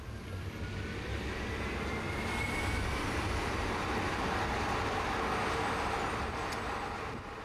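Hyundai IONIQ 5 electric car driving on asphalt, mostly tyre and road noise that swells and then eases off, with a faint whine rising in pitch over the first few seconds.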